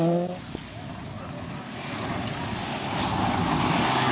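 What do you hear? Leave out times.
Rally cars, including Mitsubishi Lancer Evolutions, passing at speed on a dirt stage, their engines revving up and down as the drivers lift and shift. The sound breaks off and restarts a few times as one car gives way to the next.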